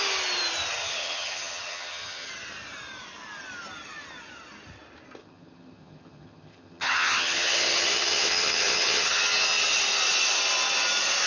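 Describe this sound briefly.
Corded power saw cutting slits into a wooden landscape log to form notches.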